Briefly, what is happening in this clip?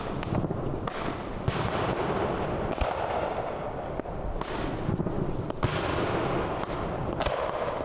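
Fireworks display firing without a break: a dense run of shell bursts and crackle, with many sharp bangs.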